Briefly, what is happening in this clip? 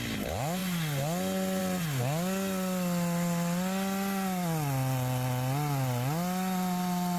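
Husqvarna 365 two-stroke chainsaw running at high revs while cutting a tree trunk, its pitch dropping and recovering over and over as the chain loads in the cut.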